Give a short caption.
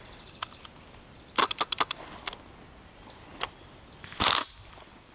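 Airsoft guns firing.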